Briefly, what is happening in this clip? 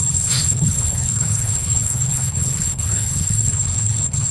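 Steady, high-pitched drone of insects in the forest, over a low steady rumble.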